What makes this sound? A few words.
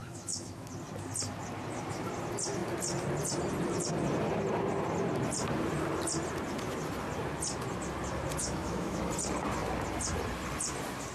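insect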